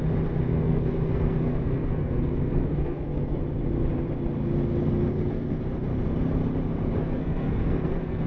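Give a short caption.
Aprilia Tuono V4 motorcycle engine through an SC Project SC1-R carbon slip-on exhaust, running at a fairly steady cruise.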